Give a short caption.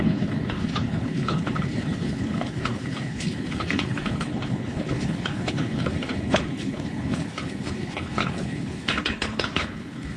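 Wooden spoon stirring and scraping raw chopped bacon and onions in an enameled cast iron Dutch oven, making irregular clicks and scrapes.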